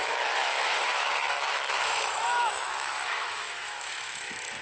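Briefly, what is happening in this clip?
Solo 210 single-cylinder two-stroke paramotor engine running under throttle for a take-off, its pitch rising and falling.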